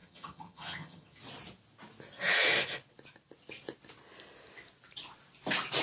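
Two bobcats pawing and scrabbling in a bathtub after toy balls: irregular scuffs and knocks, with two louder bursts, one about two seconds in and a longer one near the end.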